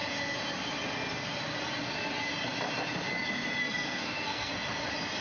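Intermodal freight train's trailer-laden flatcars rolling steadily past at speed: a continuous loud rumble of steel wheels on rail, with faint high wheel-squeal tones running through it.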